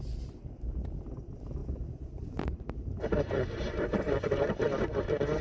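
Car driving on a snow-covered road, heard from inside the cabin as a low rumble. A little under two and a half seconds in there is a click, and a louder, busier sound sets in just after it.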